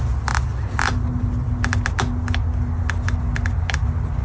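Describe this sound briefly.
Scattered small clicks and rattles of wires and a switch being handled as a stubborn bullet connector is worked by hand out of its socket, over a faint steady hum.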